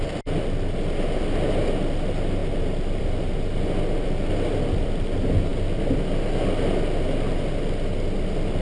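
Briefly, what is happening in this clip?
Hurricane wind and rain.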